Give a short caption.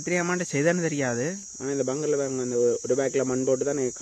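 A man talking steadily over a continuous high-pitched insect chirring, the drone of crickets or similar insects in the surrounding scrub.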